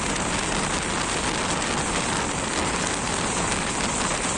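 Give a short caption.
Passenger train running at speed, heard from an open coach door: a steady, loud rush of wheels on rails and passing air, with wind buffeting the microphone.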